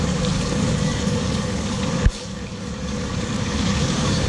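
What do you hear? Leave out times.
Hot oil sizzling steadily in a large kadai as urad dal vadas deep-fry.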